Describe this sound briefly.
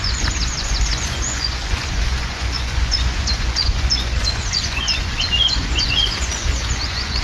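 Small songbirds calling with short, high chirps and twitters that come in scattered clusters, over a steady low background rumble.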